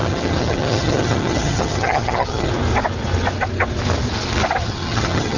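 Chickens clucking, a handful of short calls between about one and a half and four and a half seconds in, over a steady low hum.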